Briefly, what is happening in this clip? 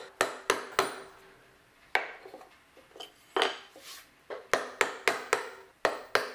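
Hand chisel chopping out the waste between dovetails in Tasmanian oak.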